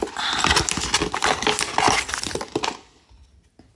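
Packaging crinkling and crackling in the hands as a collector card is taken out of a blind box, a dense run of sharp crackles that stops about three seconds in.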